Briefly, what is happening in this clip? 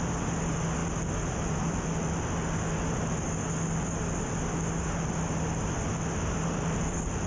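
Single-engine propeller airplane in steady cruise, heard from outside the airframe: an unchanging propeller and engine drone with a constant deep hum, under heavy wind rush on the microphone and a steady high hiss.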